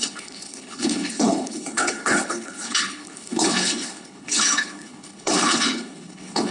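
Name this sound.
spoon in wok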